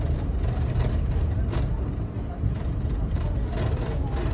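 New York City subway train running on the rails, heard from inside the car: a steady low rumble with occasional faint clicks from the wheels and track.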